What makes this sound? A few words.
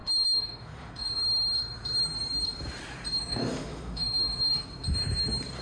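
fire alarm panel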